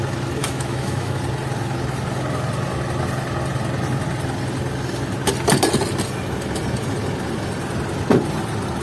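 Motor vehicle engine running with a steady low hum while driving. A quick cluster of sharp knocks or rattles comes about five and a half seconds in, and a single knock follows a couple of seconds later.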